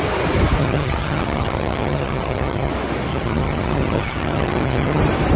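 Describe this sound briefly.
Storm-force wind rushing and gusting, buffeting the microphone unevenly.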